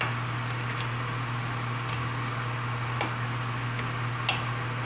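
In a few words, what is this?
spatula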